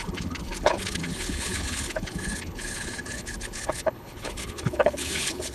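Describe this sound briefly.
Hand wet-sanding of an aluminium motorcycle fork slider with 320-grit paper: scratchy rubbing strokes of the abrasive on the metal, with a few short clicks and squeaks.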